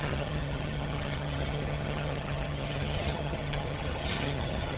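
Fishing boat's motor running at a steady cruising pace, a low even hum, with water rushing past the hull and wind on the microphone.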